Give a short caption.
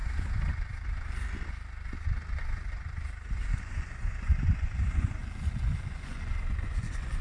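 Mercedes GLC SUV crawling slowly over rutted snow, its engine at low revs: a low, uneven rumble with a steady higher hiss above it.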